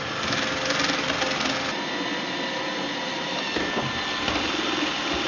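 iRobot Roomba 800-series robot vacuum cleaning a hard floor: a steady motor whine over brush and suction noise, louder and rougher for about a second and a half near the start, then dropping off suddenly near the end.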